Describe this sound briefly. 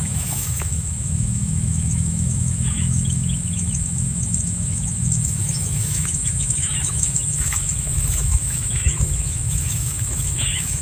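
Rice-field ambience: insects drone steadily in a high, even note.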